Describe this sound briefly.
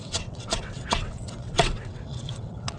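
Scraping and many irregular sharp clicks and knocks of wood and metal as a log post is handled and taken down from a log-holding vise.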